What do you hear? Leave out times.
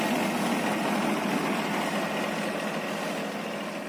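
Power-driven paddy thresher running steadily as rice sheaves are fed into its spinning drum: a dense, loud mechanical running noise.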